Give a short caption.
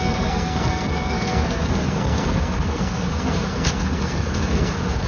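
Steady engine and road noise heard inside a moving vehicle's cabin at highway speed, mostly a low rumble.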